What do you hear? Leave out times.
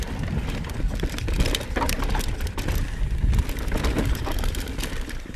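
Knolly Fugitive mountain bike descending a dirt singletrack: tyres rolling over dirt and roots with the chain and frame clattering, over a heavy rumble of wind on the camera's microphone.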